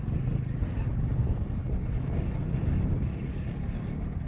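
Ride-along sound of a KTM SX-E 5 battery-electric kids' dirt bike moving along a dirt trail: a steady rumble of wind on the microphone mixed with tyre and chassis noise over the ground, with no engine note.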